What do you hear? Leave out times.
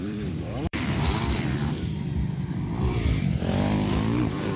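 Several motocross dirt bike engines revving hard, their pitch climbing and falling repeatedly as the riders accelerate and shift.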